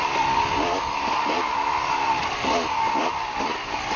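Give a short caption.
Dirt bike engine ridden hard, its pitch rising and falling again and again with the throttle.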